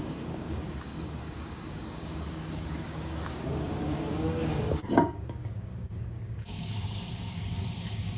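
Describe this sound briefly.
Toilet water running: a flush and the tank refilling through its fill valve, heard as several short clips cut together.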